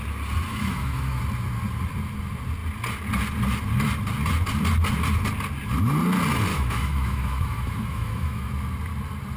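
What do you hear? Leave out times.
A Reynard single-seater's 3.5-litre V6 race engine running at low revs as the car rolls slowly through the pit lane.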